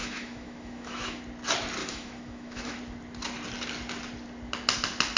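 Wooden spoon tossing spaetzle in a stainless steel mesh strainer: soft scrapes and stirring, then a quick run of light taps near the end. A faint steady hum runs underneath.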